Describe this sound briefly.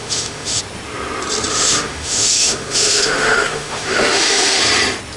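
Gold Dollar 66 straight razor scraping through lathered stubble in many short, faint, irregular strokes.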